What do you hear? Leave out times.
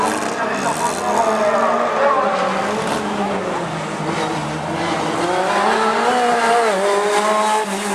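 A Simca 1000 Rallye's rear-mounted four-cylinder engine is revved hard and let off again and again as the car accelerates and brakes between slalom gates.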